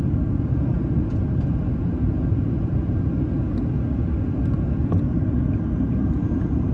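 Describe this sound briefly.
Steady cabin noise inside a Boeing 737-800 during descent: the CFM56 engines and airflow heard from a window seat as an even, deep rumble.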